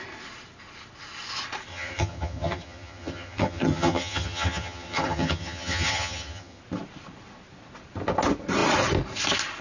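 Paper and cardstock being shuffled and slid across a tabletop while a small paper trimmer is handled, with several sharp taps and knocks, the loudest about eight and a half seconds in.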